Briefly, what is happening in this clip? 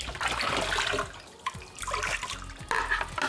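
Water from a kitchen tap running over a plastic Thermomix Cutter part as it is rinsed in the sink.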